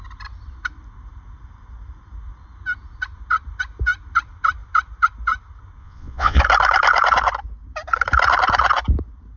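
Wild turkey gobbler gobbling twice, loud and close, each gobble about a second long. Before the gobbles comes a run of about nine evenly spaced turkey yelps, roughly three a second.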